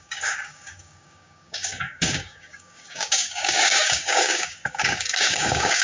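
Kitchen handling noises: a few sharp knocks and clicks in the first two and a half seconds, then about three seconds of dense rustling and crackling, dotted with more clicks.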